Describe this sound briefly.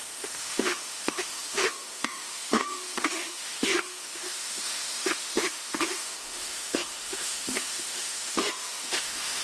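A metal spatula scrapes and knocks repeatedly against a large metal wok as a chopped spice paste fries with a steady sizzle, the pan giving a short ring with many strokes.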